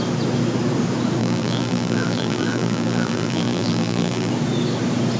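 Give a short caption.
Small songbirds chirping faintly and sporadically over a steady low background rumble.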